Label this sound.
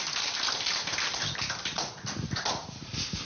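applause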